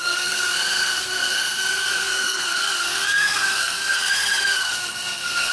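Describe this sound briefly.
Eachine M80S micro quadcopter's four small 8520 brushed motors and propellers whining in flight, the pitch wavering up and down as the throttle changes.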